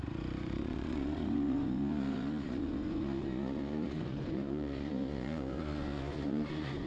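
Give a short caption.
Motocross dirt bike engine revving up and falling back again and again as it is ridden around a track, heard close up with clattering from the bike.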